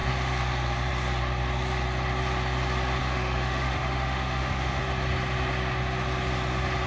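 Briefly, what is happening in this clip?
New Holland TT4.75 tractor's diesel engine running steadily under load while ploughing, growing louder as the tractor comes closer.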